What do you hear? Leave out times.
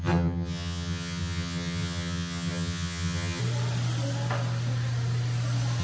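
A single knock.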